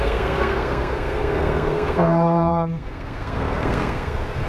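Steady riding noise from a Yamaha NMAX scooter moving through city traffic. A little past two seconds in, a vehicle horn sounds once, a short flat honk of under a second, the loudest thing here.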